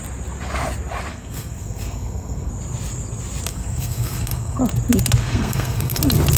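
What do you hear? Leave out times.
Domestic ducks quacking now and then. Later, a wood fire catches and burns strongly in a clay oven, crackling and roaring.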